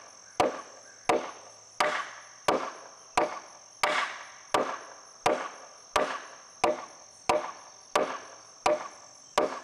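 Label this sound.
wood knocking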